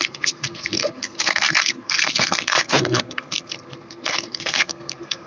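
Foil wrapper of a hockey card pack crinkling and crackling as it is torn open and the cards are handled. A dense run of small crackles lasts about three seconds, then they come more sparsely.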